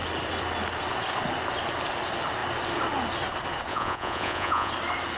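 Birdsong from several wild birds: many short, high chirps and twitters, busiest about three and a half to four and a half seconds in, with a few lower, shorter calls between them.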